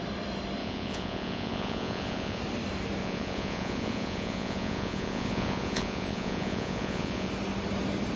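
Steady hum of a wood lathe running with the mallet blank spinning, with a couple of faint ticks.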